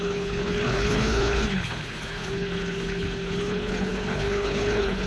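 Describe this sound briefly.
Side-by-side UTV engine running under way, its pitch rising and falling again and again as the throttle is worked, over a steady hiss.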